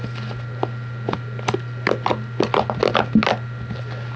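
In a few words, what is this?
slime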